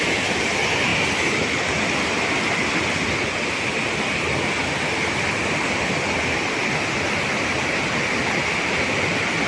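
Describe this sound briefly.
A rocky mountain stream spilling over boulders in small falls.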